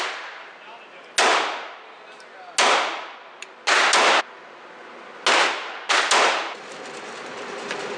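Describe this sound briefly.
About ten gunshots fired at irregular intervals, some in quick pairs, each ringing with the echo of an indoor shooting range.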